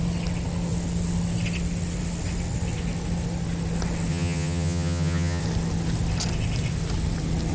On a very hot summer day, crickets in the grass and small wind in the blades of grass.
Saint-Martin-de-Nigelles, France